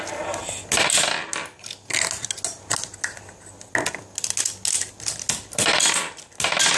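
Small marbles from a B-Daman marble-shooting toy clattering and rolling across a tabletop game stadium: a string of sharp clicks and knocks, roughly one a second.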